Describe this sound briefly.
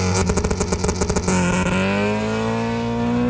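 Honda B16 VTEC inline-four in a Citroën AX accelerating hard, its pitch climbing through each gear and dropping back at the upshifts.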